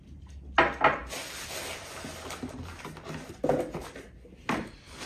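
A ceramic mug set down with a sharp clunk about a second in, then the rustle and knocks of a cardboard box being handled and its flaps opened.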